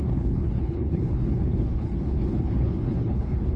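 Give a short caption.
Cabin noise of a Boeing 767 taxiing: a steady low rumble from the jet engines at taxi power and the rolling undercarriage, with a steady hum running through it.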